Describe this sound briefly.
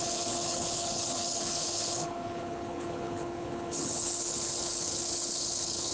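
Abrasive paper, 100 grit, sanding a boxwood bud vase spinning on a wood lathe.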